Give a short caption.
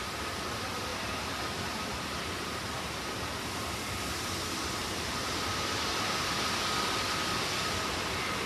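New York City subway train running through the station, its steel wheels squealing on the rails in long, high, shifting tones over a steady rumble.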